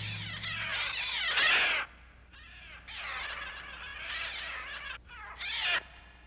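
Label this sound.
birds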